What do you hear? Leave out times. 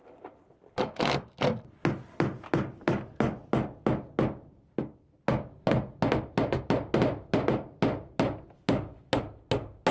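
Hammer blows on steel roof flashing trim. A few scattered light taps come first.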